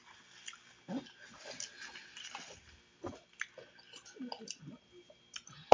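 Close-up mouth sounds of chewing soft, rubbery chitterlings, with small wet clicks and smacks. There is one loud thump near the end.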